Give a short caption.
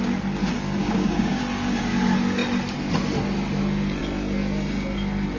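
A steady low mechanical hum, with a few faint clinks over it.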